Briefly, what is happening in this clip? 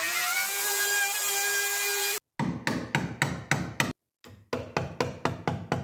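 Two wooden knocks as guide boards are set down.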